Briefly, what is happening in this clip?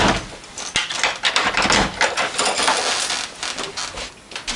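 Irregular knocks, bumps and rustling as a wooden door is opened and a person moves through the doorway.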